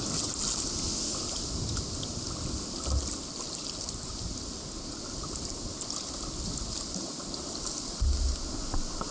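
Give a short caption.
Water splashing and trickling around a sea kayak out on the water, with gusts of wind on the microphone.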